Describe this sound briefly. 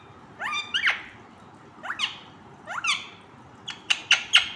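Baby Indian ringneck parakeet calling.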